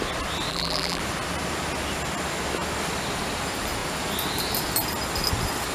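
Steady outdoor background hiss, with a bird's short rising chirp twice and a few faint clicks near the end.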